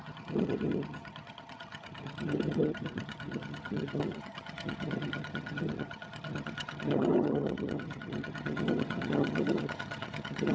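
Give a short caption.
Kubota ZT155 power tiller's single-cylinder diesel engine running with a steady chugging beat, its loudness swelling and dropping irregularly as it works through the field.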